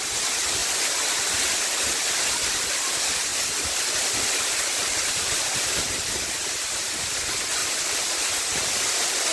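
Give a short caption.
Waterfall falling from a high limestone cliff and splashing down over boulders in small cascades: a steady, even rush of water.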